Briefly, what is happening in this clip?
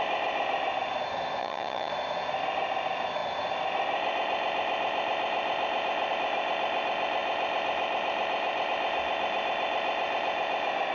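1/14-scale radio-controlled construction machine running, a steady high whine from its electric motors and hydraulic pump that shifts slightly in pitch as it works.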